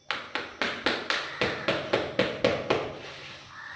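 A small hand tool chopping and tapping into soil in a tray, about a dozen quick, sharp strikes at about four a second, stopping about three seconds in.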